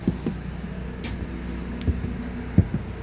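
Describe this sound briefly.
Steady low mechanical hum, with a handful of dull footsteps and knocks on a travel trailer's floor as someone walks through it.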